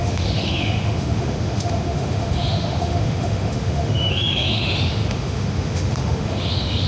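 Short high bird chirps repeating every second or so over a steady low hum, with a couple of faint clicks.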